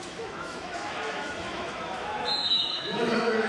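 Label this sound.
whistle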